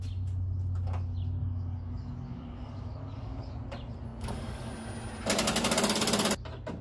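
Scattered clicks and knocks of work in the engine bay. About five seconds in comes a loud, fast, even mechanical rattle lasting about a second, and near the end a sharp loud knock.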